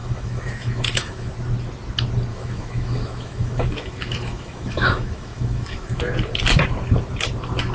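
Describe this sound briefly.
Plastic parts of a Transformers Ironhide figure clicking and rattling as it is twisted and folded by hand.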